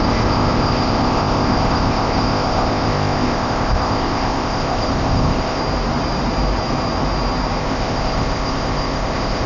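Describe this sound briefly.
Steady in-flight noise on a Boeing 737-700 flight deck.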